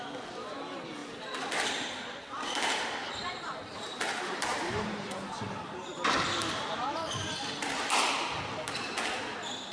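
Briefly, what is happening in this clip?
Squash ball knocks.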